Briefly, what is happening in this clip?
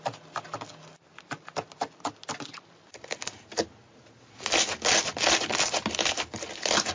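Hands squishing and stretching slime.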